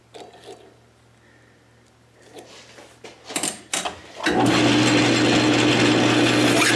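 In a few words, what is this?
lathe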